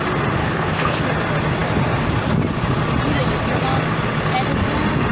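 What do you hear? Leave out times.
Tow truck engine idling steadily.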